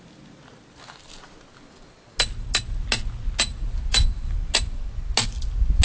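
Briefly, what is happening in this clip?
A tent stake being hammered into gravel ground for a tarp's guy line.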